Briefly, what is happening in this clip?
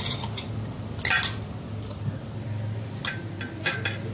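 Stainless steel spoons clinking and scraping against stainless steel bowls while ghugni is spooned over idli: scattered sharp clinks.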